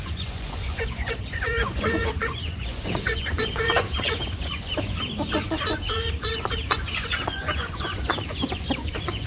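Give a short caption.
A flock of free-ranging chickens clucking as they forage, with many short, high peeping calls from chicks mixed in throughout.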